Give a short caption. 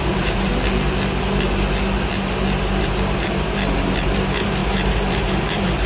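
Steady electric hum of a handheld permanent-makeup tattoo pen running during an eyebrow tattoo.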